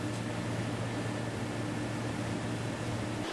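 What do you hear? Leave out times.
Takumi DCM 3020 CNC machining center milling a steel plate: a loud, steady rush of cutting noise over a low hum.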